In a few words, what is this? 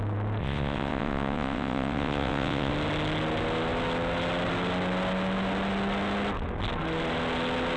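car engine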